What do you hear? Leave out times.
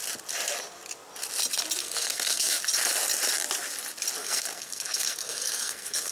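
Packing material being pulled off a motorcycle's handlebar and crumpled by hand: a dense run of crackling and crunching with scattered sharp clicks.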